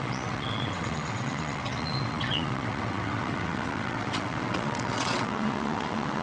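A steady low mechanical drone of a motor running, with a few short high chirps in the first few seconds and a few faint clicks.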